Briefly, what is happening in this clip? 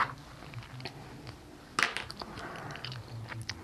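Cotton quilt fabric being handled and folded on a cutting mat.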